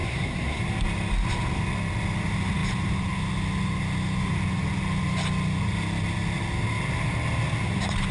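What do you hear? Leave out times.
Jet ski running at speed: a steady, muffled drone of engine and rushing water, broken by a few sharp knocks.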